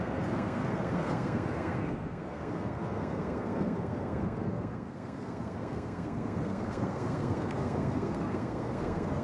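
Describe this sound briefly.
Steady wind noise on the microphone over the rush of river water, as a loaded 1,000-foot Great Lakes bulk freighter passes close by, its stern churning up white water.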